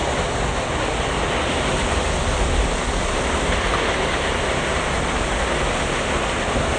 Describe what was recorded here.
ablaufendes wasser, resonierend aus kanalschacht uaf fussgängerweg, morgens, soundmap nrw: social ambiences/ listen to the people - in & outdoor nearfield recordings